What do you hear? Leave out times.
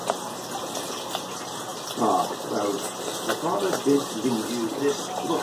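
A man's muffled humming and murmuring with his mouth full while eating cut fruit by hand, over a low steady hiss.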